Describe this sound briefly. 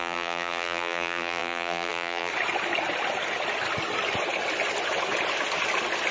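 Shallow stream running steadily over stones, with hands rinsing fish in the water.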